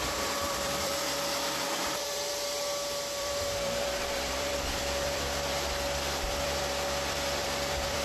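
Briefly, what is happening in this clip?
Neato D7 robot vacuum cleaner running on a hardwood floor.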